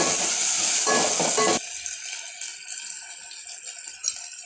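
Chopped potato and onion sizzling as they fry in hot oil in an aluminium pot, stirred with a spoon. The sizzle drops abruptly to a much quieter hiss about two seconds in.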